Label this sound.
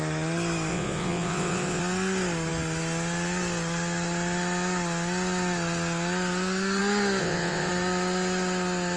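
chainsaw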